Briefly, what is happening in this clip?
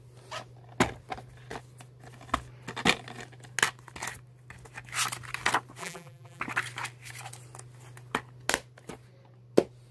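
Plastic VHS and DVD cases being handled: a steady run of irregular clicks, taps and crinkles as the cases are picked up, turned over and put down.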